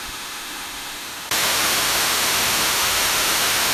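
Steady rushing hiss of falling water from a waterfall in heavy rain. It is faint at first and turns suddenly louder about one and a half seconds in, then holds steady.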